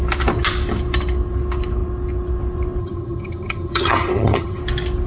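Small plastic clicks and handling noise from multimeter test probes and alligator-clip leads being clipped together: a sharp click about half a second in and a louder rattle of clicks about three and a half seconds in, over a faint steady hum.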